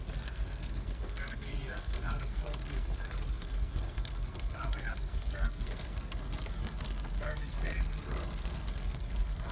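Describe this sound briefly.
Vehicle cabin noise while driving in heavy rain: a steady low rumble of engine and tyres on the wet road, with rain hitting the roof and windshield. Faint voices are mixed in underneath.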